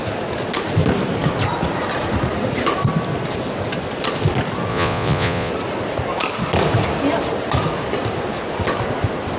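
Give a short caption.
Badminton rally.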